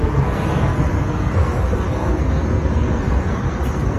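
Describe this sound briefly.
Steady low rumble of outdoor city background noise, distant traffic.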